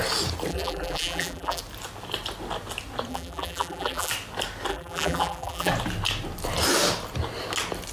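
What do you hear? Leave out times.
Close-miked eating: chewing and biting with crunchy, crackling mouth sounds as food is eaten by hand.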